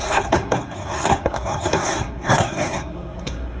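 A cardboard box of fireworks rockets being handled: rustling and scraping with a few sharp taps and knocks, the loudest about two and a half seconds in.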